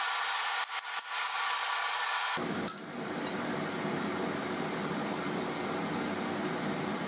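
A steady motor whine with a few light clicks about a second in. About two and a half seconds in it switches abruptly to a deeper, steady fan-like hum.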